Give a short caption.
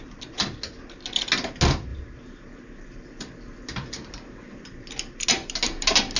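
Sheet-metal locker handled.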